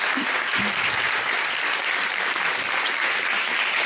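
Audience applauding, breaking out suddenly and continuing steadily, with a brief low thump about half a second in.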